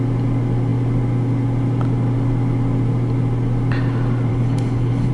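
Steady low background hum with a few faint small ticks.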